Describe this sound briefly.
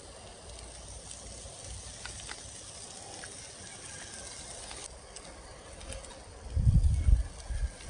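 Pork ribs grilling in a wire basket over charcoal: a faint sizzle with many small crackles and pops from fat on the hot coals.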